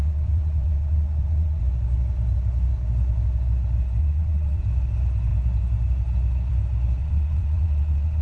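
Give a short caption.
A 600 hp performance engine with Holley Super Sniper throttle-body fuel injection idling steadily at about 900 rpm, a deep even rumble, as it warms up toward operating temperature with the throttle closed.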